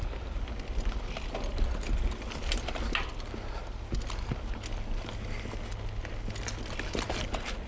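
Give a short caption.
Mountain bike rolling over a rough, rocky and rooty trail: a steady low rumble with scattered clicks, knocks and rattles from the bike.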